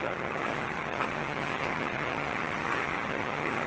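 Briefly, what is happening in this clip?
Steady rushing noise of a large aircraft assembly hall.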